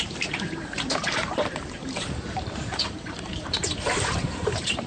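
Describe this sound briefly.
Small stream trickling over rocks, with irregular splashes and drips as the water is stirred.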